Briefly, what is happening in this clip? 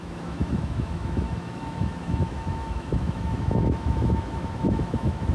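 Train running at a railway station platform.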